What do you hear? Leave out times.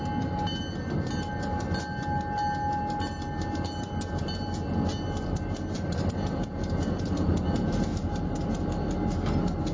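Grade-crossing warning bell ringing steadily with evenly repeating strikes.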